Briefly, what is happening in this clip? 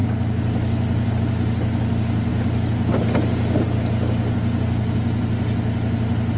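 Dodge Ram 3500's 8.0-litre V10 idling steadily as it warms up, heard from inside the cab through its Flowmaster Super 44 muffler, with rain on the windshield.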